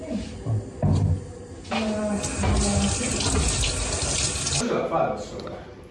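Kitchen tap running water into the sink, shut off abruptly about four and a half seconds in, with a couple of sharp knocks against the counter or sink just before and during it.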